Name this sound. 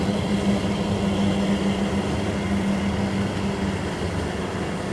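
outboard motor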